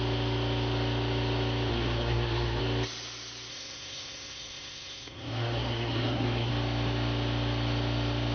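Air-powered vacuum brake bleeder running, a steady hiss over a low hum, as it sucks air and brake fluid through a master cylinder being bench-bled. About two and a half seconds in, the hiss grows much louder for about two seconds, then drops back to the steady level.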